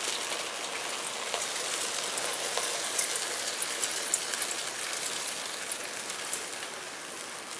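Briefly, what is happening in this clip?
Magnesium shavings burning fiercely in a galvanized metal tub: a steady sizzling hiss with crackling sparks.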